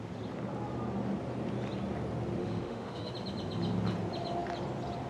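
A small bird chirping in quick runs of short high notes, once in the middle and again at the end, over a steady low background hum.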